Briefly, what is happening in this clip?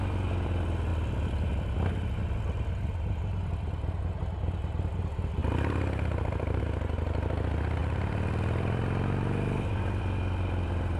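Motorcycle engine running while under way.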